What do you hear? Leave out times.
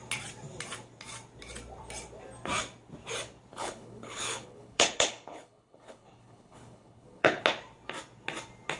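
Garlic cloves crushed and ground with a wooden pestle on a plastic cutting board.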